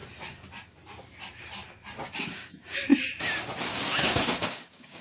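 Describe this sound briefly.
A Yorkshire terrier tearing at a balloon: scratchy rubbing and rustling of the balloon's rubber.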